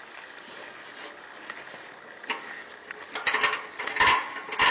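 Metal wing nut on the igniter element's mounting stud being loosened by hand inside a pellet stove's ash pan compartment: a faint hiss, then in the last second and a half a quick run of sharp metallic clicks and scrapes.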